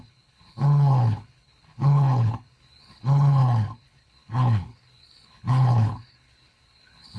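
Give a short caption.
Male lion roaring.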